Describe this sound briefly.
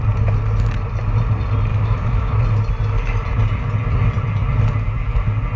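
Wind buffeting the microphone of a handlebar camera on a road bike racing at about 19 mph, a steady loud rumble with tyre and road noise under it and a few small clicks and rattles from the bike.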